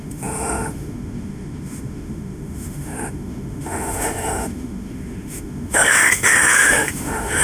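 A squirrel caught in a net giving harsh growling calls in short bursts, the loudest two coming about two-thirds of the way through: the distress calls of a trapped animal.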